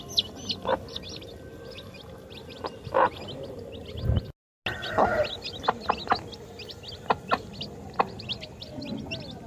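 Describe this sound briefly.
A brood of baby chicks peeping constantly, many rapid high-pitched cheeps overlapping.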